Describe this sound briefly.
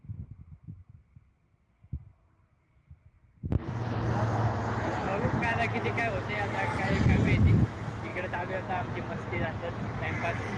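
A few faint low knocks.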